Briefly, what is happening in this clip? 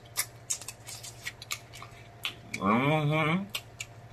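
Close-miked eating of snow crab meat: wet lip smacks and sharp mouth clicks come quickly throughout.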